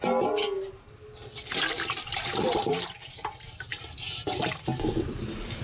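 Water sloshing and splashing in a metal bowl as it is filled from the canal and a small catfish moves in it, with a few knocks of the bowl.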